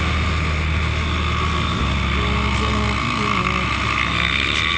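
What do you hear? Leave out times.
Three-wheeled ATV engines running on the move, their pitch rising and falling as the throttle is worked, over a steady low rumble.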